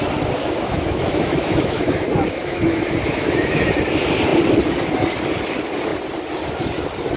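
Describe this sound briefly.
Sea waves washing and breaking, with wind buffeting the microphone as a continuous rumble.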